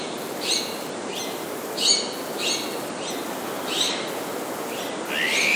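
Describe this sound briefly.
Small birds calling with short, sharp chirps over a steady hush of wind in pine trees.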